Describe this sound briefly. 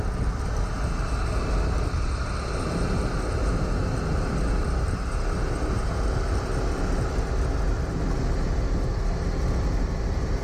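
Steady road and wind noise heard from inside a moving car at road speed.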